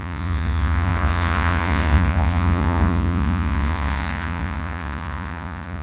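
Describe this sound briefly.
A vehicle passing by.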